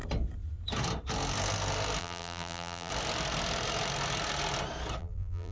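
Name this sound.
impact wrench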